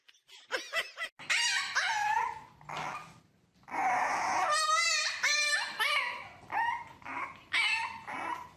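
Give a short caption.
Dogs vocalizing.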